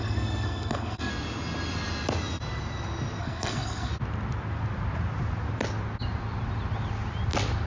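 Baseballs striking a catcher's gear during a blocking drill: five sharp impacts, one about every one and a half seconds, over a steady low rumble.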